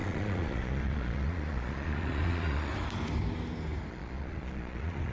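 Steady low rumble of road traffic, with a brief sharp click about two and a half seconds in.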